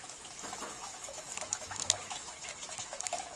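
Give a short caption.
Green jays pecking seed off a log.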